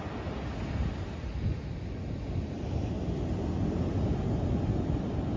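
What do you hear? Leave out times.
Ocean surf.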